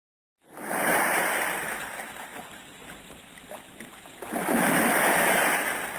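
Two ocean waves breaking and washing out, the first surging in about half a second in and the second, louder, about four and a half seconds in, each fading away over a couple of seconds.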